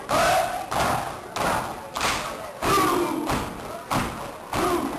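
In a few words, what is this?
stomping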